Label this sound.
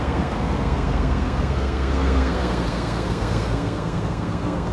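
vehicle engine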